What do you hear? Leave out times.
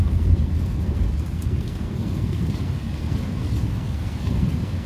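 Thunderstorm.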